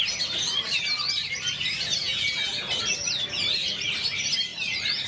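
Many caged Oriental magpie-robins (kacer) singing at once during a songbird contest round: a dense, unbroken chorus of quick, varied whistled phrases and chirps overlapping one another.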